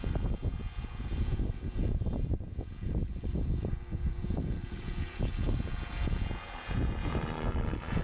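SAB Goblin 570 electric RC helicopter flying at a distance, its motor and rotor giving a faint high whine. Gusty wind buffets the microphone throughout.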